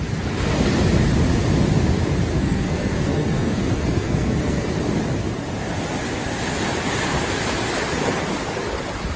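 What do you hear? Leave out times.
Ocean surf washing in over a rocky cobble beach, foaming water rushing between boulders and draining back.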